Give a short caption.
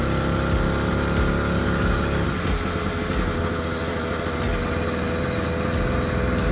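Small engine of a motorized bicycle running under way.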